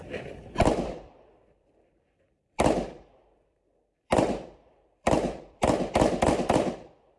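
Pistol shots, eight in all: three single shots a second and a half to two seconds apart, then five in quick succession, about three a second.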